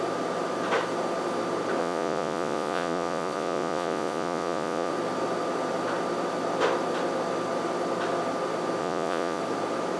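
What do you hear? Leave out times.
Steady low background hum of the room.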